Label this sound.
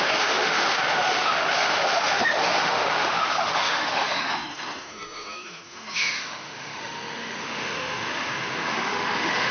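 tractor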